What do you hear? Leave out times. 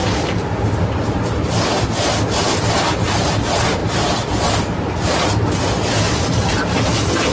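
A sponge rubbed by hand over a rough mortar surface, scraping in repeated back-and-forth strokes.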